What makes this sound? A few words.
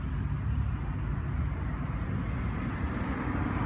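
traffic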